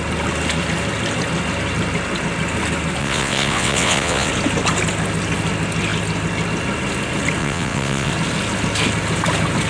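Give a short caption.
Steady low drone of a passing offshore supply vessel's engines, with wind buffeting the microphone a few times.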